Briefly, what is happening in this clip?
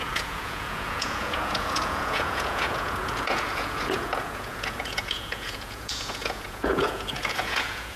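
Irregular clicks and light knocks of ignition coils and parts being handled and pushed back into place on an engine, a few of them sharper than the rest.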